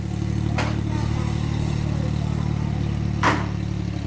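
Iseki TS2810 compact tractor's diesel engine running steadily under load as it works a flooded rice paddy on cage wheels. Two brief sharp noises cut in, about a second in and near the end.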